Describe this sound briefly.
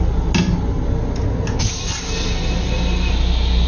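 Steady low hum inside a Long Island Rail Road M7 railcar restroom.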